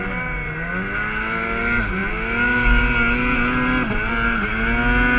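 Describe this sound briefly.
Arctic Cat M8 snowmobile's two-stroke engine heard from the rider's seat, revving up and down again and again with the throttle while riding through deep powder.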